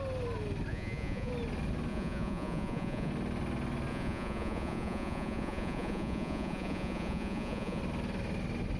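Small river motorboat's engine running steadily under way, a dense low drone.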